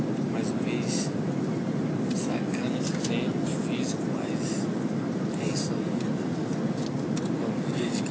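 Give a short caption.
Steady airliner cabin noise, an even rumble from the aircraft's engines and air system, with faint voices of people talking here and there.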